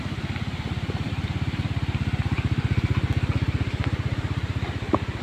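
Small underbone motorcycle's engine running at low speed as it rides past close by, its even firing pulses growing louder to about the middle and then fading as it moves off. Two sharp knocks near the end, the second louder than the engine.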